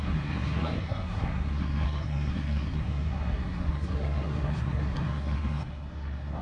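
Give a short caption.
Discs striking the metal chains of a disc golf basket.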